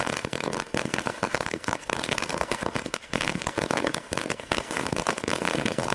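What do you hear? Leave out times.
A thousand-cracker string (hazaar wala ladi) going off: small firecrackers bursting one after another in a rapid, unbroken chain of bangs.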